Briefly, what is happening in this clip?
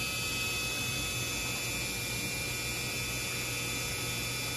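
Breton NC300K26 CNC stone contouring machine powered up, its head travelling along the bridge: a steady electrical hum with several faint high whining tones.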